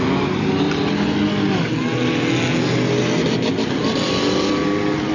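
Many demolition derby cars running at once, their engines revving up and down over one another as the cars ram and push each other.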